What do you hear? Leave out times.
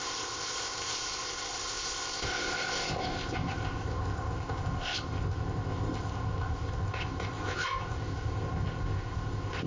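Water running and splashing as someone washes by hand in a basin on a bathtub, with sharp knocks and splashes from handling.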